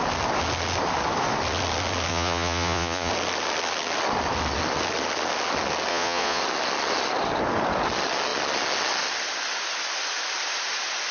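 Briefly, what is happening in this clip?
Steady rush of wind over an onboard camera riding on a large RC Vickers VC10 model in flight, mixed with the noise of its four Wren Super Sport micro gas turbines.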